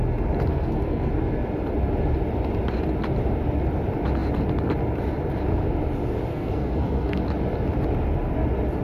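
Bus on the move, heard from inside: a steady low rumble of engine and road noise, with scattered light rattles and clicks.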